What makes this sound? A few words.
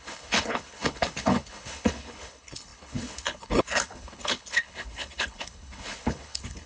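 hand tools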